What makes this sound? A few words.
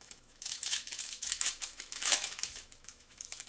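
trading cards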